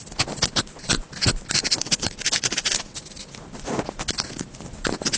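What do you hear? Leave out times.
A thin metal pick scraping and prying packed lint and grime out of a USB-C charging port, giving rapid, irregular scratchy clicks.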